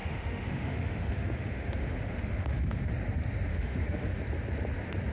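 Steady rushing wind noise with a low rumble, with scattered sharp ticks and crackles, the loudest pair about two and a half seconds in.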